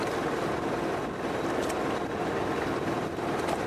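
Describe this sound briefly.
Riverboat's engine running steadily under way: a continuous low drone with a steady hum that does not change.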